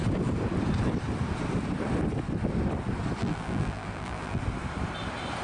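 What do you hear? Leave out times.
An Airbus A350's Rolls-Royce Trent XWB jet engines at takeoff thrust as the airliner lifts off and climbs, a steady noise heaviest in the low end, with wind buffeting the microphone.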